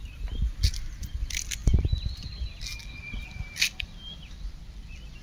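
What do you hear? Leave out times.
Small birds chirping and whistling in short calls.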